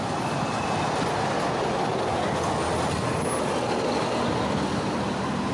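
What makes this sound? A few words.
traffic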